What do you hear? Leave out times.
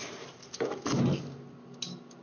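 Induction cooktop running with a pressure cooker on it: a steady low hum that shows it has detected the cooker's base and is heating, with no error beeps.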